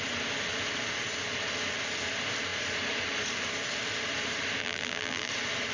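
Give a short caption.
Cobbler's hammer striking a boot heel in two quick runs of blows.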